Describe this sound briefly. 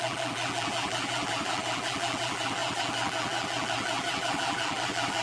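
Caterpillar forklift's propane (LP) engine being cranked by its starter in about 10°F cold, a fast, even pulse, without catching.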